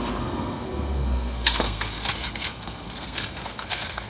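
Handling noise: light rustling and a scatter of faint clicks as a clear plastic bag is moved about, with a brief low hum about a second in.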